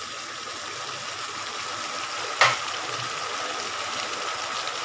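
Onion, garlic, chilli and tomato masala paste sizzling steadily in oil in a kadai, being fried until the oil rises to the surface. A single knock about halfway through.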